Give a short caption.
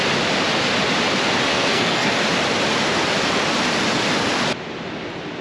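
White water of the Sauble River rushing over the rocky ledges of Sauble Falls: a loud, steady rush, with several sudden shifts in loudness and tone.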